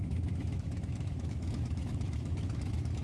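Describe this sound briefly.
Harley-Davidson V-twin motorcycle engines idling together: a steady, deep rumble.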